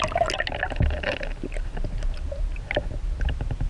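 Water splashing and bubbling heard from under the surface, with a busy burst at the start that settles after about a second into a muffled low rumble with scattered clicks.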